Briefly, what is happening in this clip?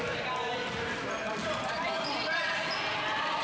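Basketball dribbled on a hardwood gym floor, with the shouts of players and spectators echoing through a large gym.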